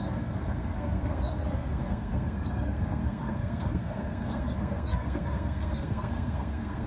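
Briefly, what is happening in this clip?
Shantui DH17C2 LGP crawler bulldozer's diesel engine running steadily under load as it pushes a mound of sand, with light clinking from its tracks.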